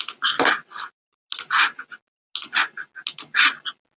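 About a dozen light, sharp clicks in small uneven clusters, with silence between them.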